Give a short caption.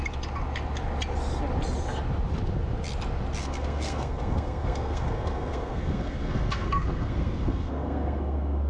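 Scattered sharp clicks and clinks of hand tools and engine parts being handled during spark plug work, over a steady low rumble.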